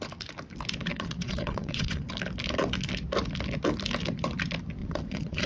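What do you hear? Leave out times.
A soaked bar of Bio Mio bio-soap being lathered into thick foam, a dense crackle of small wet clicks.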